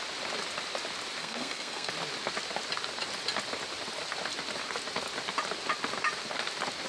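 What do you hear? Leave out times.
Rain pattering on a thatched roof and broad leaves, full of sharp drips.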